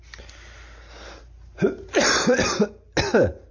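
A man coughing: a loud fit of coughs about two seconds in, then another cough a second later. Before it there is a faint rustle with a small click.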